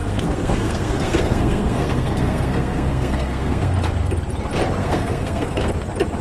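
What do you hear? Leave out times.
Auto rickshaw on the move, heard from inside the cabin: its small engine running with a steady low drone, the body rattling and knocking over the road, with tyre and wind noise.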